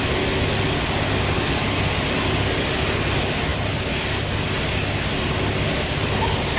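Steady workshop background drone from running machinery: a low hum with an even hiss. About six and a half seconds in comes a brief light metallic ring as a steel cylinder liner is handled.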